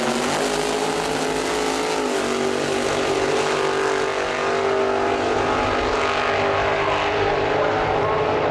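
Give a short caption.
Supercharged V8 drag-racing engines running loud on the strip.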